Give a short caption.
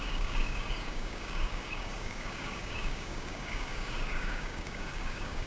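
Steady outdoor background by the sea: a low rumble, like wind on the microphone, under an even hiss of water, with no distinct single sound.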